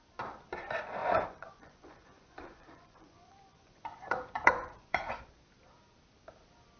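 Metal serving spoon scraping and clinking against a stainless steel saucepan as thick pheasant stew is scooped out into a ceramic pie dish, in several scoops. Two sharp clinks come about two-thirds of the way through.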